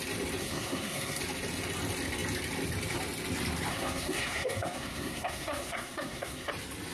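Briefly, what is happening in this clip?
Tap water running steadily into a bathtub.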